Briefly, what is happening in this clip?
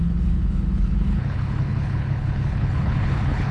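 Truck driving.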